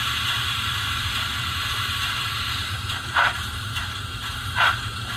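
Sound decoder of a model Shay steam locomotive playing through a small speaker: a steady steam hiss fades out about two and a half seconds in, then slow steam chuffs begin, three of them about a second and a half apart. A low hum runs underneath.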